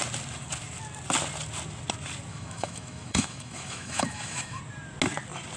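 Machete blade chopping into a husked sprouted coconut: about seven sharp knocks at uneven intervals, the loudest about a second in, halfway through and near the end.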